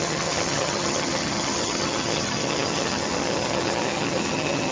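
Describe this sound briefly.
Norfolk Southern diesel freight train approaching and passing.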